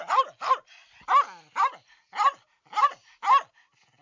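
A dog barking: about nine short, sharp barks, roughly two a second, the first three coming quickly together.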